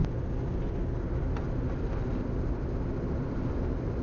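A 1966 Hillman Imp's small 875 cc rear-mounted four-cylinder engine running steadily while driving, with road noise; a faint click and a slight drop in level come just after the start.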